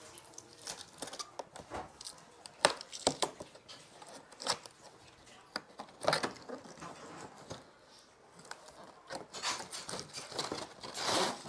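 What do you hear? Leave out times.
Cardboard packaging being handled and slid open by hand, with rustling and scraping of cardboard and paper and scattered knocks and thunks.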